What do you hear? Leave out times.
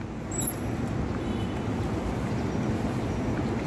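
Steady city street noise: a constant low rumble of traffic.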